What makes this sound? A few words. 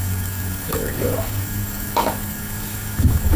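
beer pouring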